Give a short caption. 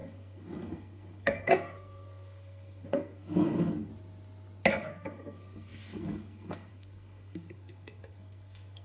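Wine poured from a bottle into a glass.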